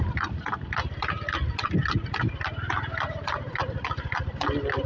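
Water buffalo's hooves galloping on a paved road while it pulls a racing cart: a fast, even clip-clop of about five or six hoofbeats a second over a steady low rumble.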